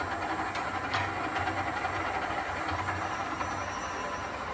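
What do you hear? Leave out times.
Electric gear motor of a wax-melting mixer running steadily, turning the agitator in the stainless-steel barrel, with a thin high whine and a few light clicks.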